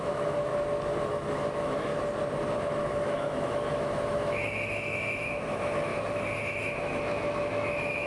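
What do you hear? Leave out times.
CNC vertical milling machine running a program, its spindle giving a steady whine while an end mill cuts a white plastic bar. A higher scraping cutting sound comes and goes in three stretches as the cutter engages the plastic.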